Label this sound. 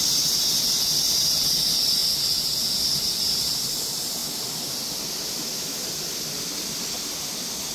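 cicadas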